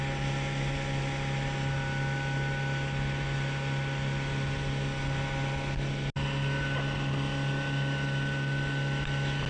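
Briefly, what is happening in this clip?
Motorboat engine running steadily at speed, a constant low drone with a hum.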